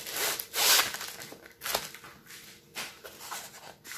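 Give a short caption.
Paper and plastic rustling and crinkling as a diamond-painting canvas and its wrapping are handled and spread out flat on a table.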